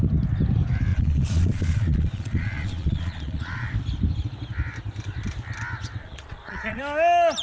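Crows cawing over and over, roughly once or twice a second, over a heavy low rumble during the first half. Just before the end comes one loud, drawn-out call that rises and falls in pitch.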